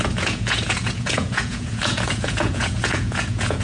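A deck of tarot cards being shuffled by hand: a quick, irregular run of soft card flicks.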